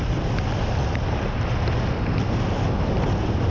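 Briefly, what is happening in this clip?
Steady rush of wind buffeting a hood-mounted action camera on a car driving at highway speed, mixed with the hiss of tyres on rain-soaked pavement. It is a loud, even noise with a deep rumble underneath.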